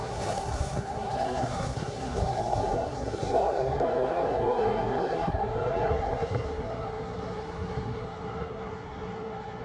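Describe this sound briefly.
Victorian Railways K-class 2-8-0 steam locomotive K140 running past at rail level: a loud rumble and clatter of the engine and its wheels on the rails.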